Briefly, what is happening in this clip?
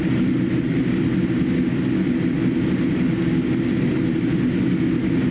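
Steady cabin noise of a Boeing 787-8 airliner taxiing with its engines at idle, heard from inside the passenger cabin: an even, mostly low hum with no change in level.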